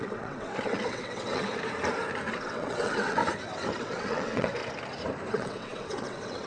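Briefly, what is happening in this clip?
Radio-controlled monster trucks racing on a dirt track, their motors running continuously as they drive over the dirt and ramps.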